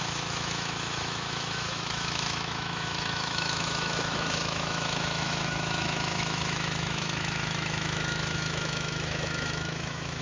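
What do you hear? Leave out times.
Vintage John Deere garden tractor's small engine running steadily under load while plowing snow, with a fast, even engine beat and no let-up.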